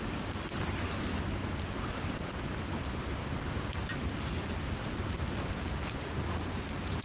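Wood campfire crackling faintly, with a few sharp pops, the loudest a quick pair near the end.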